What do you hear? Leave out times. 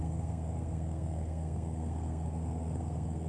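Piper Archer's four-cylinder Lycoming engine and propeller droning steadily in cruise flight, heard from inside the cabin.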